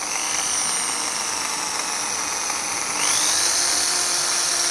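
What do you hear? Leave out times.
Electric drill boring into the thin tin lid of an old coffee grinder.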